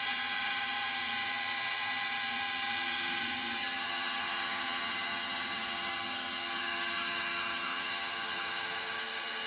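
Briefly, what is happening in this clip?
Small brushless motor driving a 3D-printed resin gear pump that is pumping soapy water, a steady electric whine.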